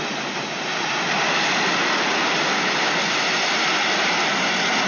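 Loud, steady rushing of water with no deep rumble underneath, swelling slightly about a second in.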